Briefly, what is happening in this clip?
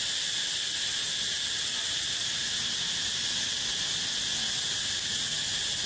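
Steady insect chorus: one shrill, unbroken drone with a constant high hiss above it.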